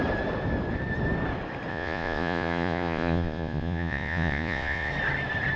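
Onboard sound of a Sodi RTX electric go-kart driving at speed: a steady, slightly wavering high whine over a dense low rumble of tyres and air.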